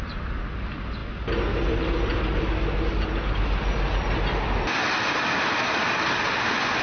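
Road traffic with trucks driving past: a low engine and tyre rumble. About four and a half seconds in it cuts abruptly to a steady outdoor hiss.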